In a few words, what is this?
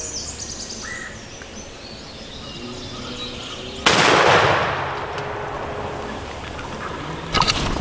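shotgun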